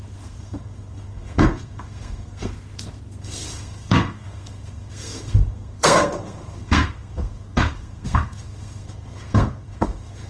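A small ball knocking against an over-the-door mini basketball hoop's backboard and rim and bouncing on a wooden door and floor: about nine sharp, separate thumps, one near the middle followed by a short rattle. A steady low hum runs underneath.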